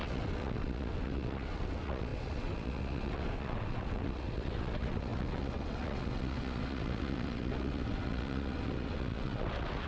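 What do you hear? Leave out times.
Yamaha MT-03 motorcycle riding on the road.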